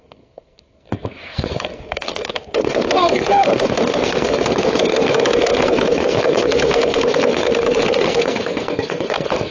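Automatic gunfire in a firefight: a few scattered shots from about a second in, then a rapid, unbroken stream of shots from about three seconds on, running loud until near the end.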